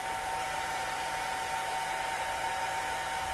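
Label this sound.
heat gun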